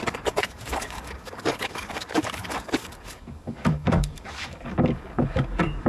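Irregular knocks and taps from a hammer and handling of a white chipboard kitchen cabinet carcass during assembly, with a duller, heavier thud about four seconds in.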